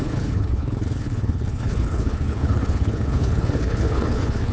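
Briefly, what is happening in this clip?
Quad bike (ATV) engine running loud and close, holding fairly steady revs throughout.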